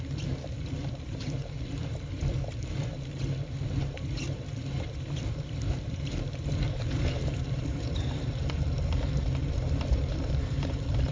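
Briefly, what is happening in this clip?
Steady low rumble of wind buffeting a bicycle-mounted camera's microphone, mixed with tyre noise on cracked asphalt while riding, with a few faint clicks.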